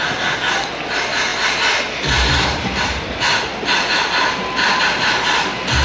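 Ballpark crowd noise: a steady hubbub from the stands, with a brief low rumble about two seconds in.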